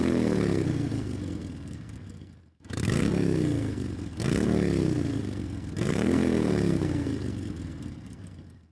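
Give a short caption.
Motorcycle engine revved in sets of three throttle blips. Each blip rises quickly in pitch and falls away more slowly.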